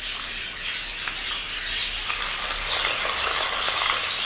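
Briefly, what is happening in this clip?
Hand-cranked rotary grater shredding boiled eggs with their shells, a steady grating scrape, over the chattering of budgerigars in their cages.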